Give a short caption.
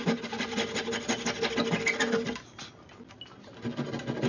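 Flush-cut hand saw rasping through small protruding wooden wedges to trim them level with a hardwood board.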